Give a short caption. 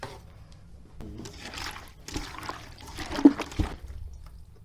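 Food being served and mixed by hand. A bowl scrapes and clinks as it scoops steamed rice from an aluminium pot onto plates, and a hand squishes through wet shredded beet-and-cabbage salad in an enamel bucket. Scattered clinks and rustles come over a steady low hum.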